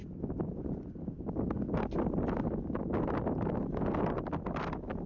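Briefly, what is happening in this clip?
Wind buffeting a handheld phone's microphone, a loud, dense rumble mixed with crackling from the phone being handled and rubbed.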